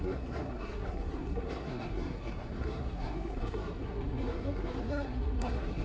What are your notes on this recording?
sitting outside the entrance to Eurostar / TVG station, Lille. Listening to a busker and peoples luggage.